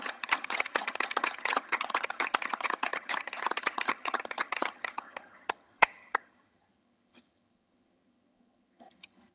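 A small audience applauding, the clapping dying away about five and a half to six and a half seconds in. One sharp click follows, then a few faint taps near the end.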